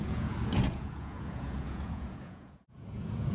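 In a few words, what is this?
ambient noise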